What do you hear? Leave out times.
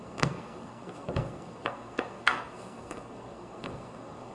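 Irregular light clicks and knocks of small hard objects being handled and set down, about a dozen in all.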